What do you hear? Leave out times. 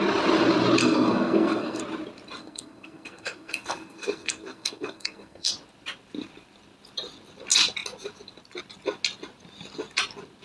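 Close-miked chewing of soft bread and fried egg: a run of short, wet mouth clicks and smacks.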